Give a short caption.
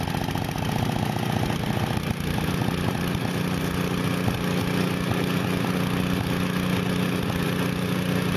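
A 5-horsepower two-stage snowblower's small engine running loud, about 98 dB on a sound level meter.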